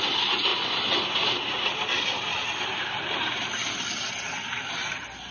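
Water jet from a 12 V portable car pressure washer's spray lance hissing steadily against a car's side panels and wheel, easing off slightly near the end.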